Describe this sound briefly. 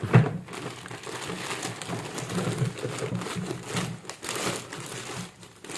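Clear plastic wrap crinkling and rustling as it is pulled off a toy by hand.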